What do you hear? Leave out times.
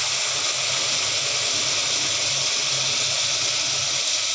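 Hot sugar water poured into semolina roasted in ghee in a hot pan, setting off a loud, steady sizzle.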